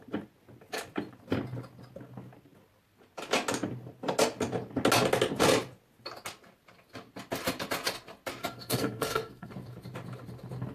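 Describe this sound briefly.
Irregular clicks and knocks of the handlebar parts of a Parkside PRM 1200 A1 electric lawnmower being fitted together by hand.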